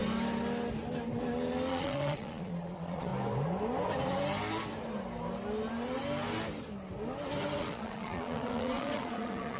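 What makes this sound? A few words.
drift car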